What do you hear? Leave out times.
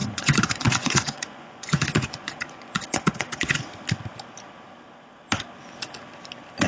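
Typing on a computer keyboard: runs of quick keystrokes broken by short pauses.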